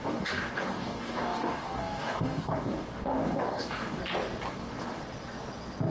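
Pool balls clicking and knocking during play: a series of sharp, irregularly spaced knocks, with low voices in the background.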